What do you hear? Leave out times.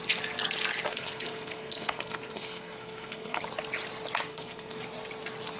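A raccoon chewing grapes: wet smacking and crunching clicks in irregular clusters, a few sharper snaps among them, over a steady hum.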